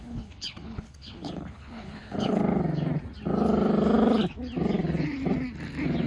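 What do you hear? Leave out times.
Bolonka puppies growling at play as they wrestle: a long run of short, low growls.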